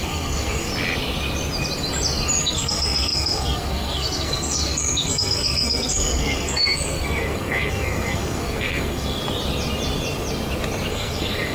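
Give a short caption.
Several songbirds singing, many overlapping chirps and trills over a steady low background hum.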